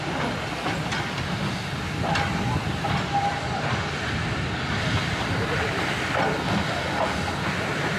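Class B2b steam locomotive moving slowly, with a steady hiss of escaping steam. A handful of sharp clanks or knocks come from it at irregular intervals.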